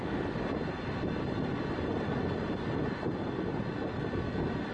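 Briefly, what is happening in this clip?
Pier train running along its track.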